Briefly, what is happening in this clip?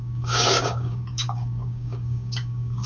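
Close-miked bites into a juicy watermelon wedge.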